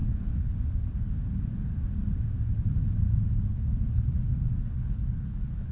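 Steady low rumble of distant motor traffic.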